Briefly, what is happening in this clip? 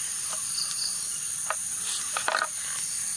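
Steady high-pitched insect chorus with a few short bird chirps and scattered sharp clicks and taps.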